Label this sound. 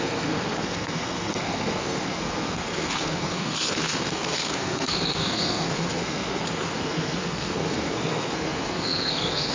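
bird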